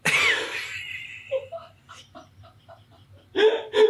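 A man bursts into a sudden, loud laugh that fades over about a second, then keeps laughing quietly in short, quick pulses, about five a second.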